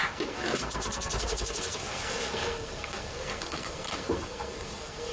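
A worm-drive hose clip being fitted to a rubber intake hose: a quick, even run of light metal clicks, about ten a second, lasting about a second, with a few single clicks and faint handling noise around it.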